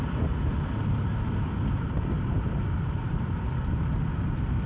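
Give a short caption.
Steady wind rushing over the microphone of a moving Yamaha Sniper 150 motorcycle, with the engine and road noise running underneath.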